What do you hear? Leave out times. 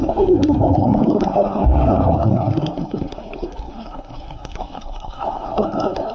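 Muffled water sound picked up by a camera underwater: sloshing and gurgling.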